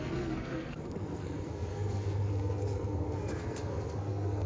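Steady low hum of shop ambience, louder from about two seconds in, with a plastic produce bag rustling faintly near the end.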